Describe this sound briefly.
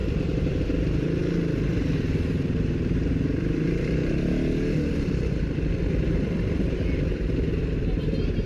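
Dirt bike engine running at low speed in slow street traffic.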